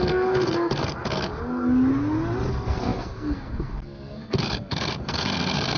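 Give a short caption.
Drift car engines revving hard, the pitch rising and falling, in short stretches broken by abrupt cuts.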